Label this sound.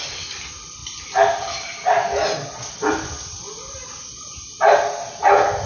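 dog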